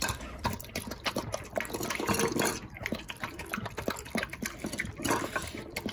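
Jindo dog eating broth-soaked shredded chicken from a bowl: irregular wet lapping and slurping with chewing smacks, the loudest one about five seconds in.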